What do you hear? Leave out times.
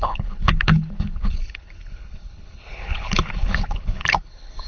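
Lake water sloshing and splashing against a GoPro held at the surface as it dips under and comes back up, with a low rumble and several sharp slaps of water on the camera housing.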